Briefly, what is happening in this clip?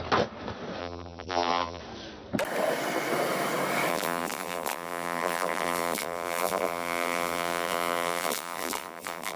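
Skateboard wheels rolling on concrete, broken by many sharp clacks of the board popping, hitting and landing. The sound changes abruptly a few times as one short clip cuts to the next.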